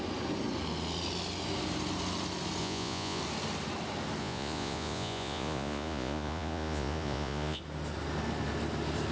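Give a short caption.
Heavy diesel traffic driving past close by: big modern farm tractors with a double-decker bus and cars, engines running with steady deep drone and continuous tyre noise.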